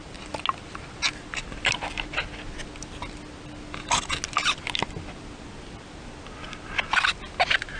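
Scattered small clicks and splashes of a hand moving in a plastic bucket of water, with a couple of louder knocks near the end.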